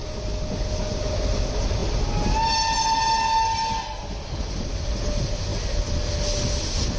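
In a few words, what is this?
train horn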